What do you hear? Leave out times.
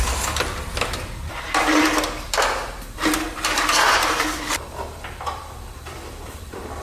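Irregular rustling and scraping as an electrical wire is handled and pulled through a car's wiring harness in the engine bay, with a few small clicks and knocks.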